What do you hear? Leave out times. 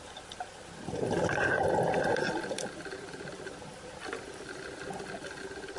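Underwater ambience picked up by a diver's camera.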